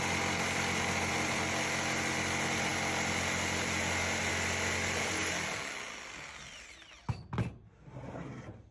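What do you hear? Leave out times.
Corded jigsaw cutting along a wooden plank.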